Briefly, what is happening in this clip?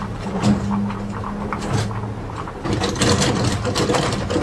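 Water-powered corn mill's gearing running.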